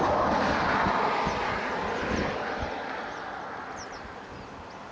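Loud rushing rumble of a passing vehicle, with irregular low thuds, dying away steadily over several seconds as it recedes. A few faint bird chirps come in near the end.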